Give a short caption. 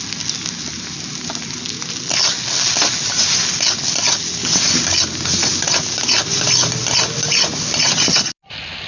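Crab pieces sizzling in hot oil in an iron wok while a metal spatula stirs and scrapes them, with many sharp clicks of the spatula against the pan.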